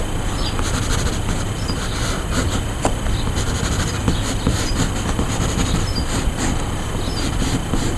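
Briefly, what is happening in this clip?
Graphite pencil scratching across paper in short sketching strokes that come in clusters with brief pauses, over a steady low background hum.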